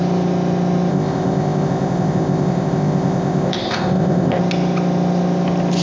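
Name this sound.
electric polisher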